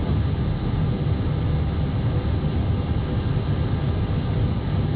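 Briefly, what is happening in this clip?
Cockpit noise of an Airbus airliner taxiing with its jet engines at idle: a steady, loud low rumble with a few faint steady whines above it.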